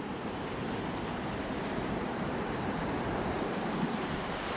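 Rushing white water of a river weir as an open canoe runs down its face, a steady rush that grows slowly louder.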